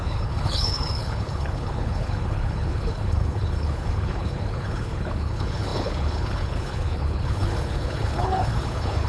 from/behind window, Novigrad, Croatia - early morning preachers
6 September 2012